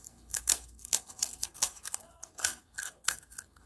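Crisp, hollow fried gol gappa (pani puri) shell cracking as a thumb pushes through its top to open a hole: a run of sharp, dry crackles.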